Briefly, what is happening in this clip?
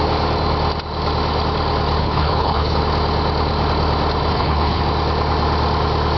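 Light aircraft's piston engine running steadily at high power for a short-field takeoff roll, heard inside the cabin.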